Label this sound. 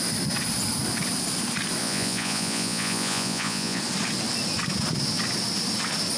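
horse hooves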